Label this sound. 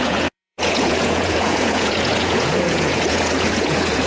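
stream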